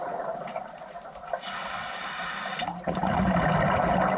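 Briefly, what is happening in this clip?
Scuba diver breathing through a regulator underwater: a hissing inhale through the regulator.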